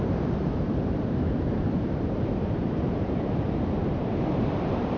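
Ocean surf breaking on a sandy beach, a steady rushing wash, with wind buffeting the microphone.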